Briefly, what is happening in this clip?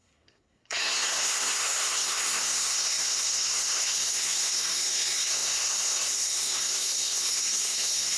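Makita angle grinder with a cutoff wheel cutting through the steel tubing of a shopping cart.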